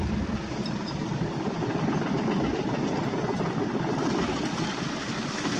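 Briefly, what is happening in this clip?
Kobelco SK200-10 hydraulic excavator's diesel engine running steadily under load while it swings and loads a dump truck.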